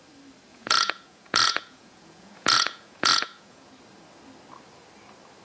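TA-1/PT sound-powered field telephone signalling an incoming call: four short buzzes in two pairs, picked up right at the handset.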